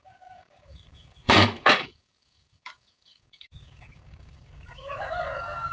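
Two sharp cracks about half a second apart as a popsicle-stick slingshot's rubber bands are let go and the shot flies. Later a low hum and a drawn-out call sound in the background.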